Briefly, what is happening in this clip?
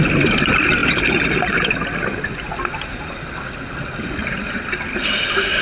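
Scuba diver breathing underwater through a regulator, in about three slow breath cycles.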